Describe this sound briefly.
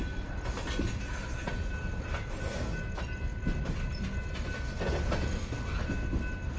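Freight cars of a long, slow freight train (tank cars and covered hoppers) rolling past: a continuous low rumble with irregular clacks of wheels over rail joints. A faint, steady high-pitched tone runs underneath.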